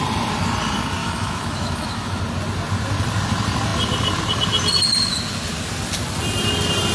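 Steady low rumble of road traffic and outdoor street ambience, with a few short high chirps about four seconds in.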